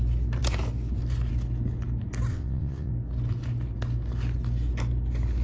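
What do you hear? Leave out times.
Crinkling and rustling of a clear plastic binder pouch and a paper banknote as a bill is slipped into the pouch, with a few sharper clicks along the way.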